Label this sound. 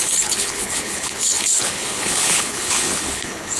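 dog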